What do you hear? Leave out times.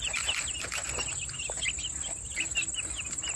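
Young chicks peeping, a faint, unbroken chorus of many short high cheeps overlapping one another.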